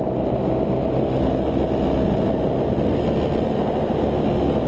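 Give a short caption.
Paramotor engine and propeller running steadily in flight, the pitch shifting a little now and then.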